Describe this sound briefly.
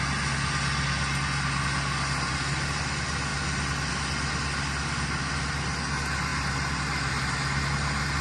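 John Deere 5100M tractor's four-cylinder diesel engine running steadily while pulling and powering a John Deere 450M round baler through a hay windrow.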